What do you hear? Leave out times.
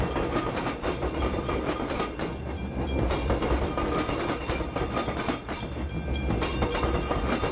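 Electric suburban train, an X'trapolis EMU, on the Glen Waverley line.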